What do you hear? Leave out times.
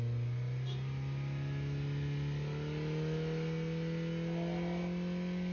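Toyota Premio's four-cylinder engine revved through an aftermarket remote-control valved exhaust, heard at the tailpipe, with the exhaust in its low-sound setting.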